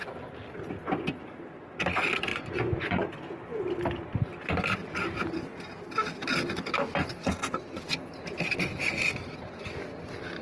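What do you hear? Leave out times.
Domestic pigeons cooing, among many sharp clicks and knocks.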